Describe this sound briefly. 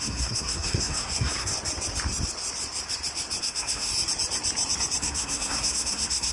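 Chorus of cicadas in the trees: a really loud, high-pitched buzz with a fast, even pulse that holds steady throughout.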